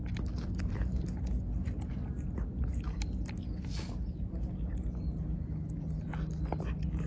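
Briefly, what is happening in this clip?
A cat crunching dry kibble and chewing wet cat food close to the microphone: a fast, uneven run of small crisp crunches.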